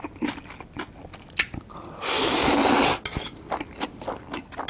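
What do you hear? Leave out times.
Close-miked eating of Chapagetti black-bean instant noodles.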